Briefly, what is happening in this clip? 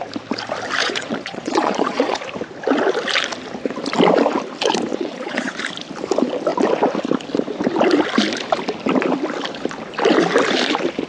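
Kayak paddle strokes in lake water.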